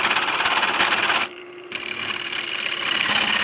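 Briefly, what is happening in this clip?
A turning tool cutting into a spinning bowl blank of dead ash on a wood lathe, a steady cutting hiss over the lathe motor's hum.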